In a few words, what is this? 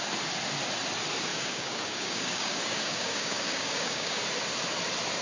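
waterfall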